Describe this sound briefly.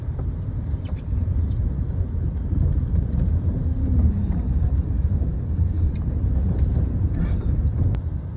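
Steady low rumble of a vehicle's engine and road noise, heard from inside a moving vehicle in city traffic.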